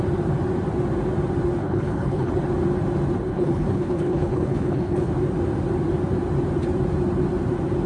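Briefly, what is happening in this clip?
Steady cabin noise inside a Boeing 737 MAX 8-200 in flight: the roar of airflow and its CFM LEAP-1B engines with a constant mid-pitched hum.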